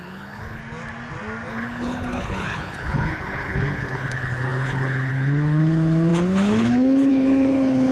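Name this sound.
snowmobile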